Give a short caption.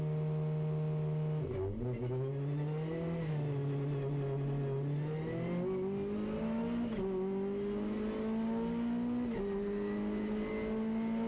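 Race car engine heard from inside the cockpit, held at high revs on the grid for a standing start.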